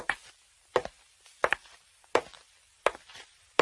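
Footsteps at an even walking pace, one step about every 0.7 s, each step a short sharp double tap, six steps in all.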